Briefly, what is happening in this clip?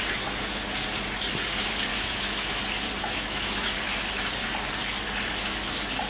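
Fish deep-frying in a pot of hot oil, a steady sizzle, with a few faint ticks over it.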